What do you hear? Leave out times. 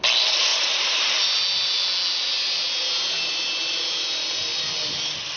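Electric angle grinder switched on and its cut-off wheel biting into the metal of a trailer ball coupler, a loud, high-pitched grinding screech.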